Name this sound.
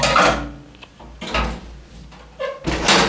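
door knock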